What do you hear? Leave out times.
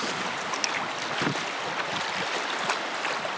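Steady rush of river water and wind on the microphone.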